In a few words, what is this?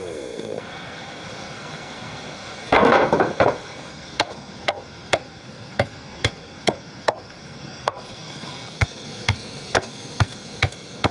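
wood chopping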